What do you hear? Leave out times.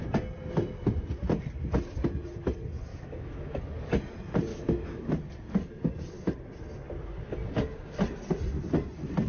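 Railroad passenger cars rolling directly over a microphone lying between the rails.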